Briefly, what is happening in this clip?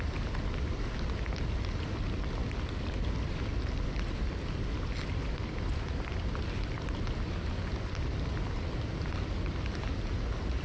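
Rain falling on a river's surface: a steady hiss sprinkled with many small drop ticks, over a low steady rumble.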